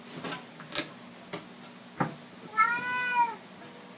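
A baby tapping a plastic lid and an upturned plastic bowl on a carpeted floor, a few light taps about half a second apart. About three seconds in comes a short, high squeal whose pitch rises and falls, louder than the taps.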